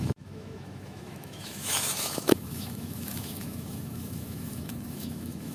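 Rustling and footstep-like handling noise from someone moving through leafy vines. About one and a half seconds in there is a brief louder rustle that ends in one sharp click.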